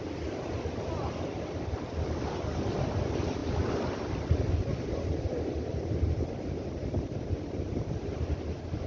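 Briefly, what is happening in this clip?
Rough sea surf breaking and washing in over rocks in steady surges, with wind buffeting the microphone.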